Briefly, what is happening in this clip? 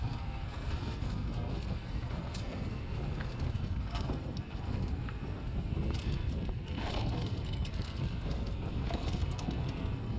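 Wind buffeting an action camera's microphone on a fast mountain bike descent, over a steady rumble of knobby tyres on a dry dirt trail. A few sharp clicks from the bike come as it runs over rough ground.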